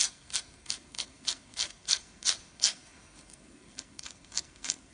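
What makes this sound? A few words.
pen nib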